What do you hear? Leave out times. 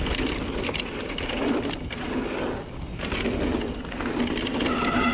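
Mountain bike descending a packed-dirt trail at speed: wind rushing on the microphone, tyres running on dirt and the bike rattling over bumps.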